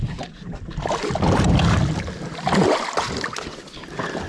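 Hooked bass splashing at the surface beside a boat as it is reeled in, with two louder bursts of water noise, about one and a half seconds in and again near three seconds.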